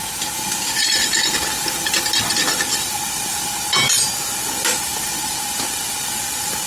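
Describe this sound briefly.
7¼-inch gauge live-steam locomotive hissing steam.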